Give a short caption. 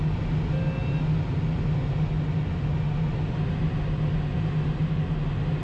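Steady rush of airflow past a Blaník glider's canopy and over the camera in gliding flight.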